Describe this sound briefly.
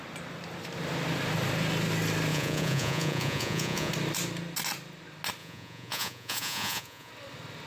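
Stick (arc) welder crackling and popping in short, irregular spells as the electrode lays small weld dots on a snapped exhaust stud in a motorcycle cylinder head, building the stud up above the surface.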